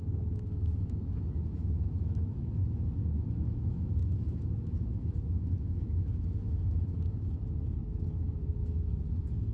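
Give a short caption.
Cabin noise of an Airbus A320-family jet airliner landing.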